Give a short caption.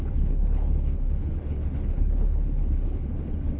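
Volvo B7TL double-decker bus's diesel engine and drivetrain running, heard from inside the passenger saloon.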